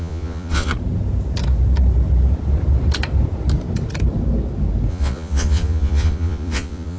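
About a dozen sharp metallic clicks and taps at irregular intervals, starting about half a second in, as tools and metal parts are handled during fitting of a scooter steering damper. A steady low rumble runs underneath.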